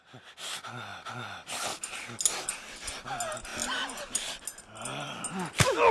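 Rapid, repeated growling and snarling, several short rasping growls a second, with sharp knocks and rustles over it.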